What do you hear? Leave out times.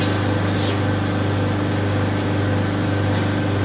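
Vacuum RF roller body-contouring machine running with a steady hum from its vacuum pump.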